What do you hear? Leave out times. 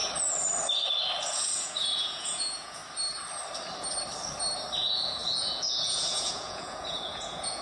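Many small birds chirping and calling in quick, overlapping bursts, played from a bird video for cats through an Echo Show smart display's speaker.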